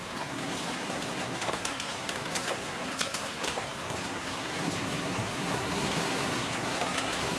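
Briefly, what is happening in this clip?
Steady rain falling on a surface.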